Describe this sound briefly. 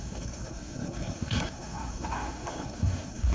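Cleaver chopping a whole snake into chunks on a wooden chopping board.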